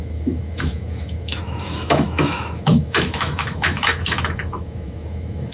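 Light metallic clicks and taps of tools and small metal parts being handled at a metal lathe's chuck and tool post, in an irregular run that is busiest through the middle.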